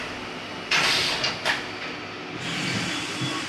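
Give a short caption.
CNC vertical milling machine.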